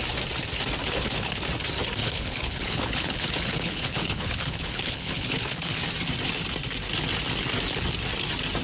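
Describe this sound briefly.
Hail and heavy rain pelting a car's windshield and roof, heard from inside the cabin: a dense, steady clatter of small hits over a low rumble.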